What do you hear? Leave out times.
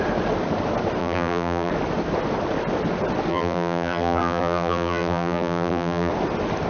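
Hot tub jets churning the water: a loud, steady rush of bubbling water.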